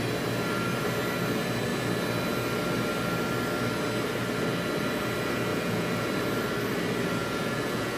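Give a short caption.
Walter Helitronic CNC tool and cutter grinder running a warm-up program: a steady mechanical whir with a few faint high-pitched whines over it.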